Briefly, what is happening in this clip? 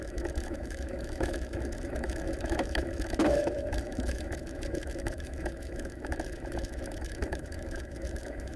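Ride noise from a mountain bike's action camera bumping over a rough gravel track: steady wind on the microphone with rattling and frequent knocks from the bumps.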